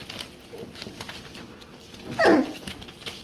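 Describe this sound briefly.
Border collie puppies about four weeks old whimpering.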